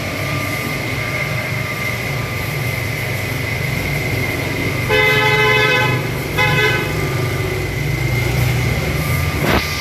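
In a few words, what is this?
vehicle horn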